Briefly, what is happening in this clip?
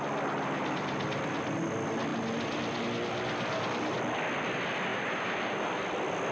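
Battle sound of a wartime air attack on a ship: continuous noise of warplane engines mixed with gunfire.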